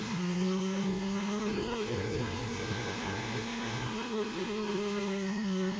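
Chevy 350 small-block V8 in an off-road Jeep revving up sharply at the start, then held at steady high revs as the vehicle pulls through deep mud.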